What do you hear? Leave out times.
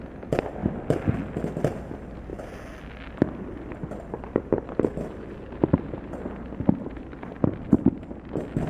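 Distant fireworks going off all over a town below: an irregular scatter of bangs and pops, bunched in clusters and never stopping for long.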